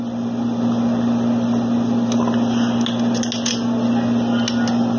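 Small metallic clicks and taps as a scooter engine's stock oil pump is pushed into its seat in the aluminium crankcase by hand, a handful of them about three to five seconds in, over a steady low hum.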